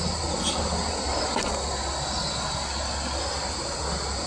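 Steady high-pitched chorus of insects, with a low steady hum underneath and a single sharp click about one and a half seconds in.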